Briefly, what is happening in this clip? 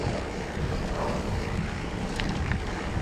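Mountain bike riding down dirt singletrack: knobby tyres rolling over dirt and rocks in a steady rush of noise, with frequent clicks and clatters from the bike over bumps.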